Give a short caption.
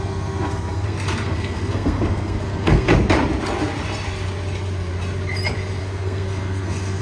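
Liebherr 954 crawler excavator's diesel engine running steadily, with about six short, loud bursts of impact noise from the hydraulic breaker demolition work.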